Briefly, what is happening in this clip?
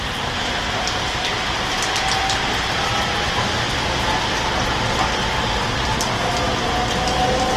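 Steady rain falling on the balcony and wet street, with a few close drops ticking now and then.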